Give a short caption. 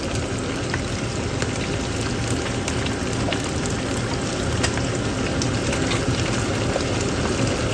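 Rainbow snapper frying in hot oil in a pan: a steady sizzle with scattered small crackles and pops.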